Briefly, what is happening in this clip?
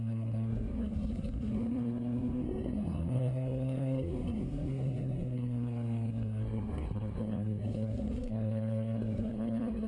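Toyota Supra MK3's 3.0-litre straight-six (7M-GE) with an aftermarket Blitz Nur Spec R exhaust, heard from inside the cabin under hard driving. The engine note climbs and falls several times as the driver accelerates and lifts, over steady road and wind noise.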